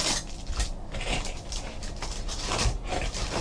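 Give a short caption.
A cardboard trading-card hobby box being opened by hand, its packs lifted out and a stack of cards handled: a run of cardboard rustles, scrapes and sharp taps.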